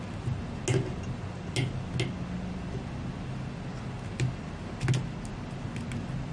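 Several sharp, irregular small clicks of pliers and metal tools handling the wires at an electric scooter hub motor's stator, over a low steady hum.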